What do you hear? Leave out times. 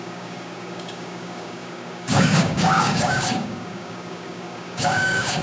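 Tormach PCNC 1100 mill's stepper-driven axes jogging the table between scan pictures. A steady low hum.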